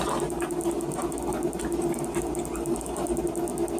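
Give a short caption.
Spoon clinking against a bowl of cereal and milk a few times as someone eats.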